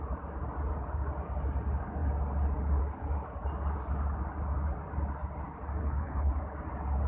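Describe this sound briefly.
Outdoor background noise by the water: a steady low rumble and hiss, with a faint high-pitched whine that comes and goes.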